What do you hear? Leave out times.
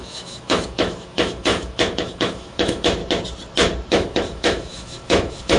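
Chalk writing on a green chalkboard: short tapping and scratching strokes as a hanja character and Korean letters are written.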